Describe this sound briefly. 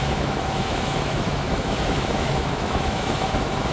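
Regal motorboat underway at a steady cruising speed: the engine drones evenly over the rush of water from the hull and wake.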